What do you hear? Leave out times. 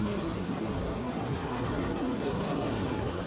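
Small ocean waves breaking and washing up a sandy beach.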